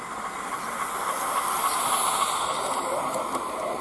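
O gauge model A1x Terrier tank locomotive and coach rolling along the garden railway track: a steady rolling noise of wheels on rails, growing louder to a peak about two seconds in as the train passes, then easing off.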